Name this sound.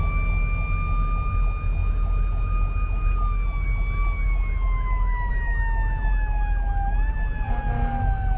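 siren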